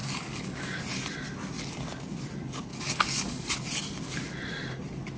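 1991 Donruss baseball cards handled and flipped through by hand: soft sliding and rubbing of card stock, with one small tick about three seconds in, over a faint steady low hum.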